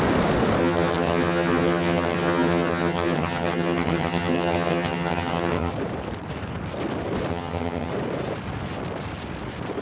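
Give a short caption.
Wind rushing over the microphone of a moving motorcycle, a loud steady rush.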